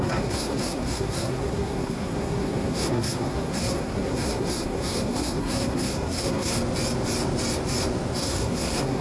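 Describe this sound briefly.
Aerosol spray-paint can hissing in many short, faint bursts with brief gaps between them, over a steady low hum.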